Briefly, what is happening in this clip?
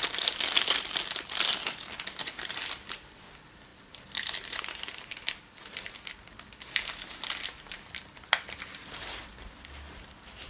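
Paper leaflets and packaging rustling and crinkling in a person's hands as a new phone's box contents are handled.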